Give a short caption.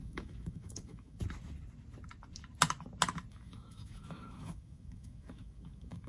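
Small clicks and taps of metal and plastic carburetor parts being handled and fitted by hand, as the lever, spring and hook are set onto the choke housing of a Solex 34 PICT carburetor.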